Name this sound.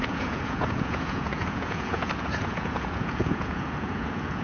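players shouting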